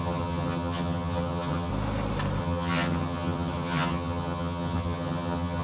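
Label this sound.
backhoe loader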